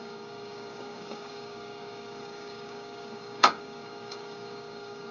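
Steady electrical mains hum, with one sharp click a little past halfway through and a much fainter tick just after it.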